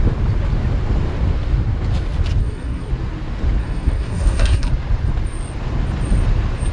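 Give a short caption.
4x4 vehicle driving slowly on a dirt trail: a steady low rumble of engine and tyres over dirt and gravel.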